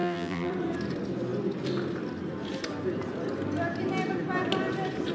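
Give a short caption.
Casino chips clicking and clacking as they are picked up, stacked and set down on a roulette table, a scatter of short sharp clicks over a background of indistinct voices.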